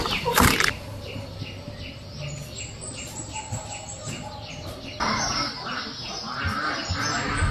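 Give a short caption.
Hands stirring and scooping dry puffed rice in a plastic basin.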